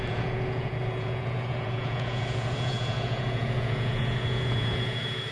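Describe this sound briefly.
Steady low hum of a small motor in an opened DLP projector.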